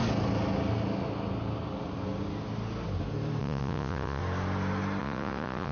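Porsche 718 Cayman GTS's turbocharged flat-four engine running on track, with a brief burst of noise at the very start. The note sags about two seconds in, then rises steadily from about three seconds on as the car accelerates.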